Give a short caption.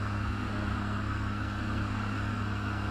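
Atol 650 LSA amphibious light aircraft in level flight.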